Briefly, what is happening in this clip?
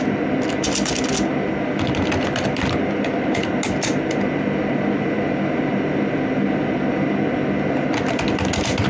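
Typing on a computer keyboard: several runs of quick key clicks with short pauses between them, over a faint steady hum.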